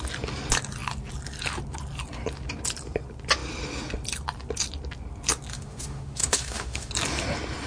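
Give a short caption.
Close-miked chewing and biting of crunchy fried chicken wing breading, with many irregular sharp crunches and crackles and wet mouth sounds.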